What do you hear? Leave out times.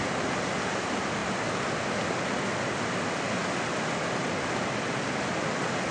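Mountain river rushing through a rocky gorge: a steady, even rush of water.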